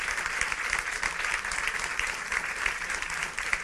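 Audience applauding: many hands clapping, a steady dense patter.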